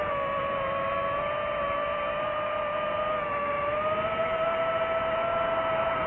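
DJI FPV drone's motors and propellers whining steadily, the pitch wavering a little up and down, over a hiss of air noise.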